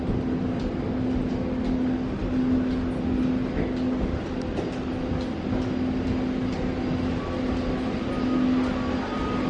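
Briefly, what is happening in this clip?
Steady mechanical drone of airport machinery at a jet bridge beside a parked airliner, with a low steady hum.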